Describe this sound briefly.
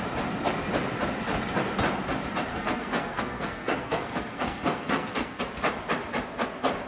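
Passenger coaches behind a steam locomotive clattering over rail joints as the train passes: a steady, rapid clickety-clack of wheels that fades as the train draws away.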